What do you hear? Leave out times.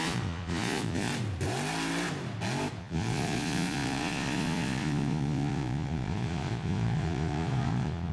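Mud-bogging pickup trucks' big engines revving hard, the pitch climbing and dropping over and over as they power through a mud pit.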